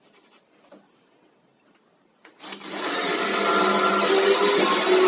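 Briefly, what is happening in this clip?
A few light knocks as tools are handled.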